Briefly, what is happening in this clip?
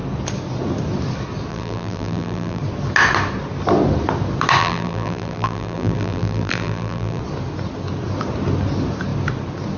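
Close-miked biting and crunching of roasted black clay (mitti) being eaten: sharp, dry cracks in a few separate clusters, with quieter chewing between them, over a steady low hum.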